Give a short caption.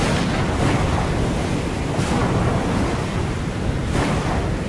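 Thunderstorm soundscape: a steady, loud rush of storm noise with thunder rolling up several times.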